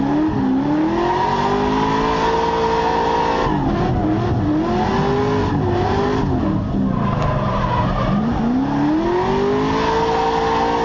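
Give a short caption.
Drift car's engine heard from inside the cabin, revving up and dropping back again and again as the car slides through corners, with tyres squealing.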